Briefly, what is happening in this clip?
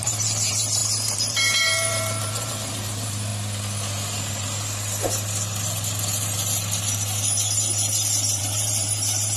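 Loaded light-duty dump truck's engine running with a steady low hum as the truck crawls slowly through mud.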